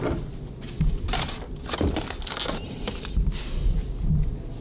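Kitchen items being handled at an open fridge: irregular knocks, clicks and crinkling of containers and packaging, over a low rumble.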